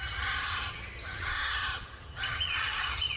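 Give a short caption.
Nature ambience that changes abruptly several times.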